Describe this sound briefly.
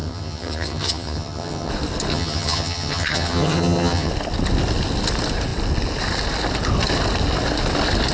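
Mountain bike descending fast over dirt and grass: tyres rolling, the bike rattling and knocking over bumps, and wind rushing over the microphone.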